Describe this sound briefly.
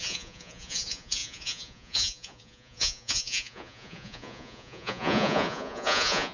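Small metal objects clinking and jingling in a string of short sharp taps.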